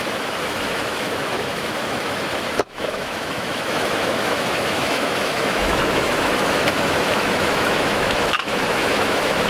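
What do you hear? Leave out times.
A river running fast and steady, a constant rush of water.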